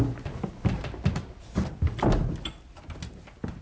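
A door bang at the very start, then footsteps thudding down a staircase, about two steps a second.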